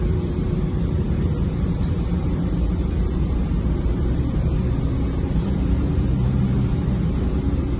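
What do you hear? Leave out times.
Inside the cabin of a Mercedes-Benz OC500LE single-deck bus under way: steady engine drone and road noise.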